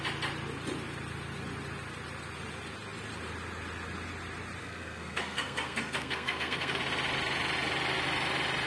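Crane engine running steadily while hoisting a crate. Its sound swells into a rhythmic pulsing of about six beats a second at the start and again about halfway through.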